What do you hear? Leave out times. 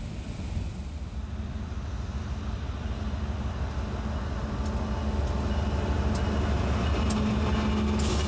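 Freight train approaching: a low rumble that grows steadily louder.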